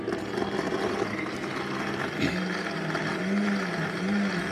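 Countertop blender running at speed, crushing ice cubes into a thick mango and coconut-milk mixture. The motor's pitch dips and recovers again and again in the second half as the ice loads it, with a single knock about halfway through.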